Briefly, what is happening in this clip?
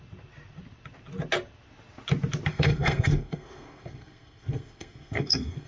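Small metal camera accessories clicking and scraping as a cold-shoe adapter and mount are fitted onto a metal camera cage: scattered clicks.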